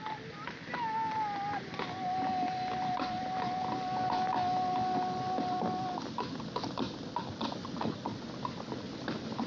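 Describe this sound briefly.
A man's voice singing a chant in long, drawn-out held notes that bend at their ends, over a steady clatter of hoofbeats from working animals.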